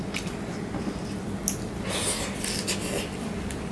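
Fingers mixing and scraping wet dal and food across a stainless steel plate: a few light clicks, then a longer stretch of rubbing and scraping about halfway through.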